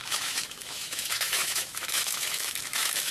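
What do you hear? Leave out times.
Plastic crinkling as small plastic packets of diamond painting drills are handled and packed into a zip-lock bag, an irregular run of crackles with a few brief lulls.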